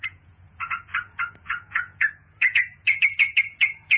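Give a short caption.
Yellow-vented bulbul calling: bubbly chattering phrases of quick, short notes, coming in bursts with brief pauses between, over a faint low hum.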